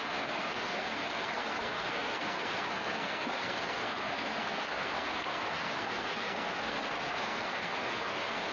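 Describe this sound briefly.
Small forest spring trickling and splashing down a cascade of mossy rocks: a steady, even rush of water.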